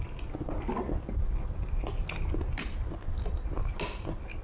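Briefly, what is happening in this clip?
Close-miked eating: biting and chewing sticky rice with eel curry, wet mouth clicks and smacks coming at irregular intervals.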